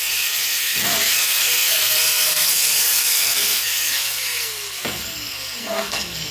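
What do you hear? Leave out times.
Angle grinder with a thin cutting disc cutting through a steel rectangular tube: a loud, steady hiss with a high whine.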